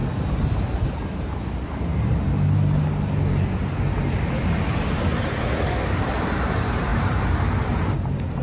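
Road traffic going by, with a vehicle passing loudest about two and a half seconds in and a steady hiss of tyres that cuts off suddenly near the end.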